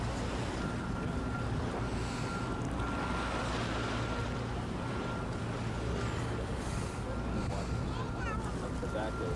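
Wind on the microphone over a low steady rumble, with the faint chatter of onlookers' voices.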